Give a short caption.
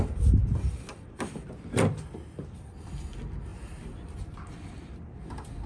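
Black plastic exterior door handle of a Chevy Silverado being worked loose from the door.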